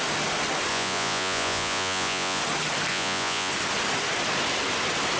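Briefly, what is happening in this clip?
Heavy rain pouring down in a thunderstorm, a loud, steady, dense hiss.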